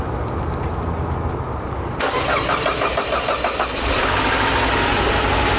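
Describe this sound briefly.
Saab 9-5's turbocharged four-cylinder engine being started.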